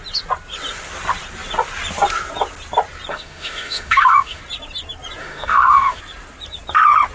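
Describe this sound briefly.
Newly hatched chicks peeping over and over, short high chirps.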